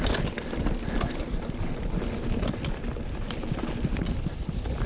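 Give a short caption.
Mountain bike descending a rough dirt singletrack at speed: wind rushing over the microphone, tyres rolling over dirt and roots, and the bike rattling over bumps with frequent sharp clicks.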